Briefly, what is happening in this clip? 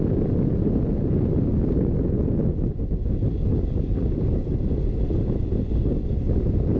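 Rushing airflow of a hang glider in flight buffeting a wing-mounted camera's microphone: a loud, steady, low rumble of wind noise.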